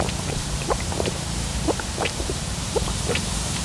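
A person chewing a mouthful of stir-fried frog close to the microphone: irregular wet mouth clicks and smacks, about three or four a second.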